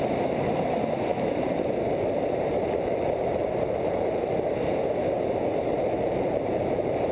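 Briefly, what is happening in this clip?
Steady wind rushing over an action camera's microphone from a flying tandem paraglider's airspeed, a loud even roar with a faint wavering whistle in it.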